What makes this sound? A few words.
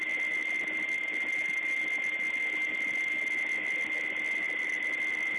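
engine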